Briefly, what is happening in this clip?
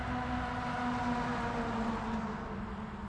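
Road traffic: about four cars pass one after another with engine and tyre noise.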